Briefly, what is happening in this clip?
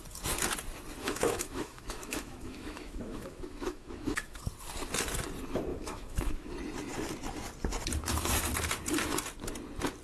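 Close-miked biting and chewing of fluffy shaved ice: a run of crisp crunches and squeaky compressions.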